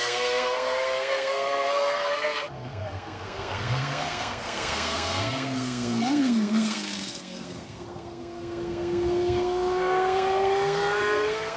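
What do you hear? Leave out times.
Race car engines accelerating at high revs.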